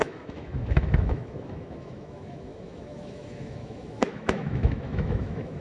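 Aerial firework shells bursting: sharp bangs followed by deep rumbling booms, once near the start with a heavy boom about half a second in, then a quick cluster of three bangs and rumbling about three and a half to four and a half seconds in.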